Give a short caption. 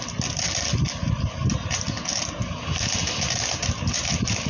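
Plastic 3x3 speedcube being turned fast during a timed solve: quick runs of clicking turns with short pauses between them.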